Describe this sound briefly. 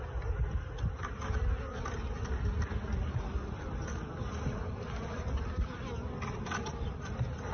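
Honeybees buzzing around an open top-bar barrel hive: a steady hum that wavers slightly in pitch. A few knocks and clicks come from the wooden top bars being worked with a hive tool.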